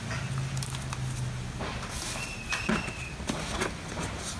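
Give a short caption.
Hands handling a cardboard laptop box and its cardboard insert: scraping and rustling with a run of knocks and clicks.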